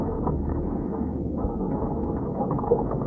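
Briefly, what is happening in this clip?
Muffled underwater sound of scuba divers breathing out through their regulators.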